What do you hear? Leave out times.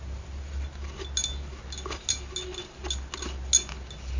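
A cloth rubbing around the needle bar and presser foot of a black sewing machine while dirt is wiped out.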